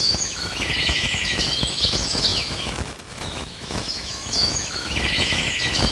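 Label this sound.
bird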